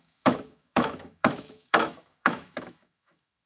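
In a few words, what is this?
bamboo strikes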